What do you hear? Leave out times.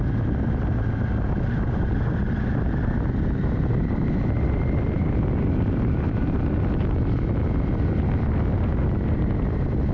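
1982 Yamaha XS400 Maxim's parallel-twin engine running steadily under way, under a dense, even rush.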